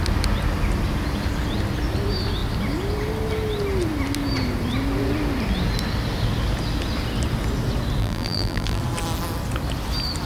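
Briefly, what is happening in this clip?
An angry cat's low, drawn-out warning yowls, each rising and falling in pitch.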